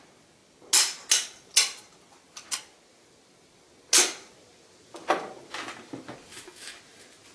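Mauser C96 pistol being loaded from a stripper clip: several sharp metallic clicks as cartridges are pressed down into the magazine, then the loudest clack about four seconds in as the bolt closes. Lighter clicks and knocks of handling follow.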